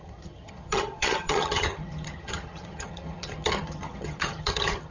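Metal spoon clinking and scraping against a cut-glass bowl while stirring a soft butter and egg mixture: irregular clinks, a quick cluster about half a second in, then scattered ones.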